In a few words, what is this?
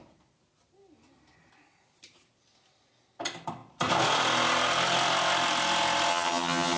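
drill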